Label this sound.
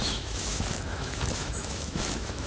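footsteps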